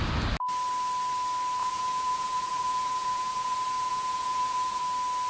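Outdoor background noise cuts off abruptly under half a second in and is replaced by a steady pure tone at about 1 kHz, a sine test tone, over faint hiss.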